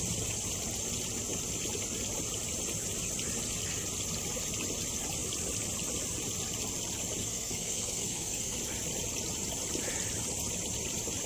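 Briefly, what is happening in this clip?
Steady trickle of water flowing along a small ditch, an even hiss with no break.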